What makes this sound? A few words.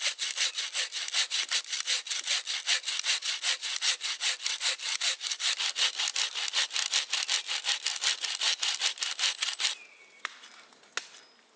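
bow saw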